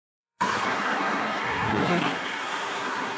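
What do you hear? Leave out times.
Outdoor street ambience: wind on the microphone and passing road traffic, rising and falling in several swells.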